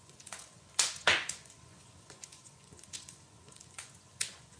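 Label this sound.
crackling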